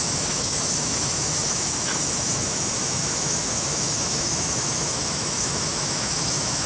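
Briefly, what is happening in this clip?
A steady, high-pitched chorus of insects droning without a break, with a few faint ticks here and there.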